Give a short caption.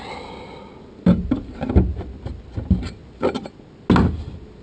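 About a dozen sharp knocks and taps at irregular intervals.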